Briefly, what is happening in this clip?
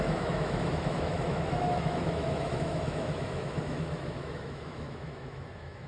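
Keisei Line electric trains running past at close range: a steady rumble of wheels on rail with scattered sharp cracks.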